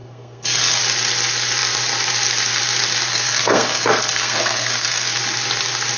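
Chopped red onion hitting hot oil in a stainless steel frying pan: a loud sizzle starts suddenly less than half a second in, then the onion keeps frying with a steady hiss.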